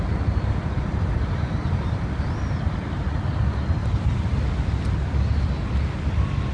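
Steady low rumble of city traffic around an urban park, with a few faint, short, high bird chirps over it.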